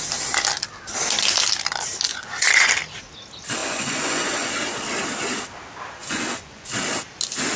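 Aerosol spray paint can spraying in a run of hisses: one long spray, then several short bursts with pauses between. About two and a half seconds in there is a sharp click, the loudest moment.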